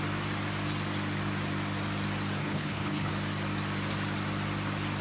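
Water sheeting down the glass panel of a floor-standing waterfall fountain: a steady rushing hiss, with a steady low hum underneath.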